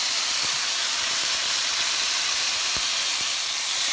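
Marinated pork and shrimp sizzling in a hot frying pan: a steady hiss with a couple of faint clicks.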